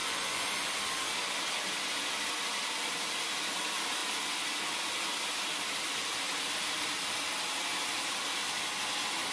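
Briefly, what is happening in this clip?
A vertical band sawmill running as its blade cuts lengthwise through a teak log. The noise is steady and even, mostly high-pitched, and holds the same level throughout.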